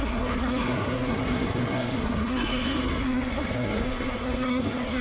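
Steady mechanical hum over a low, even rumble, with a constant pitched drone.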